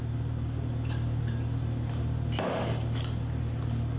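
A glass mug knocking on a countertop as it is put down beside a drinking glass. There are a few light knocks and a louder clunk about two and a half seconds in, over a steady low hum.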